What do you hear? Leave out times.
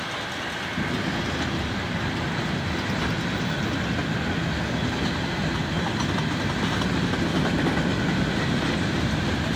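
A long freight train of autorack, covered hopper and tank cars rolling past.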